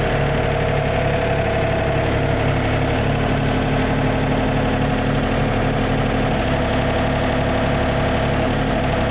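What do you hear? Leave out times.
John Deere tractor engine running steadily.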